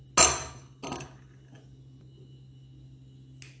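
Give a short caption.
Stainless steel kitchen mixer tap handled on a stone countertop: several clusters of metallic clinks and knocks as its lever handle and swivel spout are moved.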